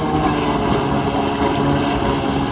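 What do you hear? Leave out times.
Stand-up Jet Ski's engine running at speed, a steady drone that wavers slightly in pitch, with wind noise on the microphone.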